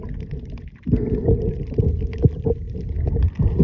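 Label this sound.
underwater water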